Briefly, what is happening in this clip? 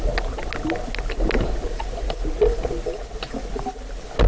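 Muffled underwater sound picked up by a submerged camera: a steady murky rush of water with irregular knocks and clatters against the housing.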